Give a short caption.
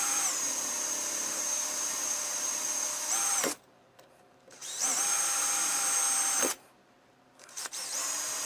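Handheld electric drill boring holes into a metal lock body.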